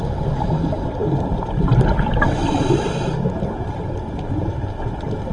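Scuba diver breathing through a regulator, heard muffled through an underwater camera housing: a hiss of breath drawn in about two seconds in, over low rumbling and bubbling.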